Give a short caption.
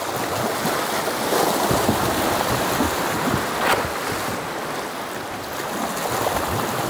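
Shallow river rapids rushing and splashing around a kayak as it runs through them.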